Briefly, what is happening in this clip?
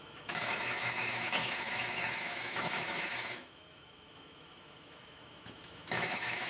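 Wire-feed welder arc crackling on car body sheet metal in two tack-weld bursts.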